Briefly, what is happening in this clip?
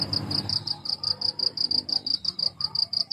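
A cricket chirping steadily in a high, rapid, even pulsing trill.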